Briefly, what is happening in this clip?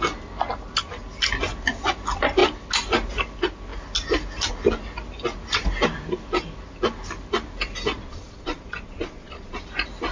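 Close-up chewing and mouth sounds of a person eating egg-topped fried rice and kimchi: a continuous run of many small clicks and smacks.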